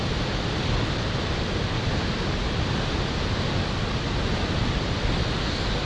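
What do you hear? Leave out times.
Steady rush of a waterfall heard close to its plunge, a dense even noise with a deep rumble underneath.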